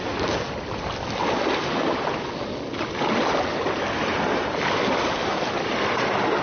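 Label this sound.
surf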